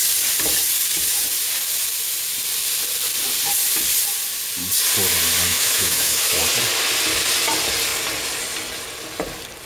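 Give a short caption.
Chopped carrot, green bell pepper and onion sizzling in hot oil in a steel pan.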